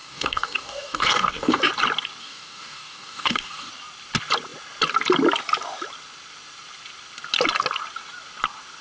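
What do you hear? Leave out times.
Seawater sloshing and gurgling around a camera at the waterline, in irregular splashes.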